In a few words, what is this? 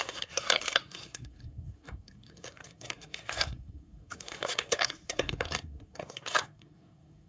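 plastic tray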